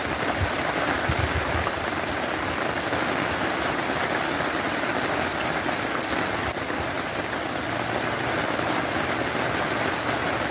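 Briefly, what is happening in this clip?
Steady rain falling on wet ground, an even hiss. A few brief low rumbles come through it.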